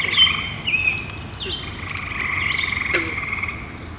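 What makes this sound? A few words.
frog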